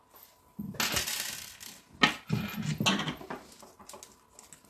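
Small metal screws poured out and rattling into a small container, followed by a few sharp clinks and ticks as they settle and are handled.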